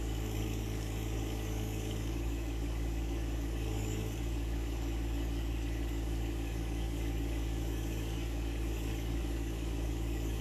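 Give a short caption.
John Deere 1025R tractor's three-cylinder diesel engine running steadily while it powers the 260B backhoe digging a trench.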